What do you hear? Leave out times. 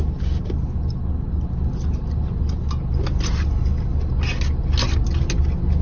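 Chewing, with a fork scraping and clicking against a foam takeout clamshell as food is picked up, in short scattered sounds over a steady low hum inside the car.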